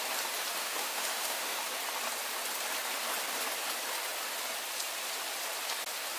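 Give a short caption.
Steady rain falling, an even hiss that does not change, with faint scattered ticks of individual drops.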